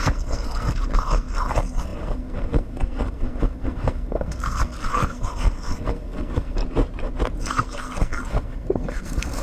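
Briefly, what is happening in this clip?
Close-miked crunching and crackling of ice chunks being bitten and chewed, dense and irregular.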